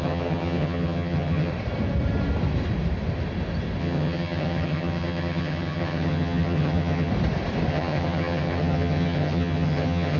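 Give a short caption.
Freight cars of a loaded rock train rolling through a grade crossing: a steady rumble of wheels on the rails.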